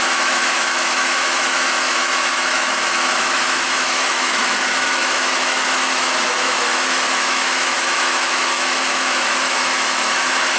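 Small electric appliances running together: a steady mechanical drone with a hiss and several constant hum tones, unchanging throughout.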